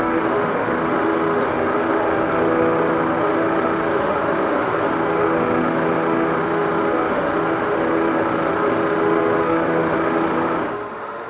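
Cessna 152's four-cylinder Lycoming engine and propeller droning steadily, heard from inside the cockpit. Near the end the sound drops sharply and the low engine tones fall away.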